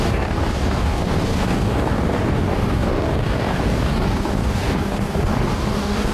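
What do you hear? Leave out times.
Quadcopter drone's propellers and motors humming steadily, their pitch shifting now and then as the drone manoeuvres, with wind noise on the microphone.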